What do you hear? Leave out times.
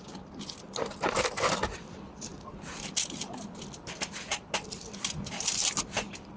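Intermittent crinkling of aluminium foil and light knocks and rustles as sushi pieces are handled and set down in a foil-lined box, in irregular short bursts with a few sharp clicks.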